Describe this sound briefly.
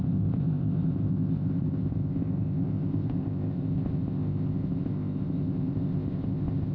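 Steady cabin drone of a jet airliner in flight, from the engines and airflow, heavy in the low end.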